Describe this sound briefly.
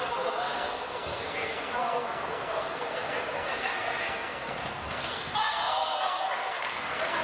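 Basketball being bounced on a wooden sports-hall floor during play, with short sneaker squeaks as players run and indistinct voices calling out, echoing in the large hall.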